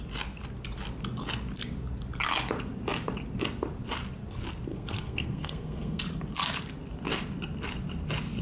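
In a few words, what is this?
chewing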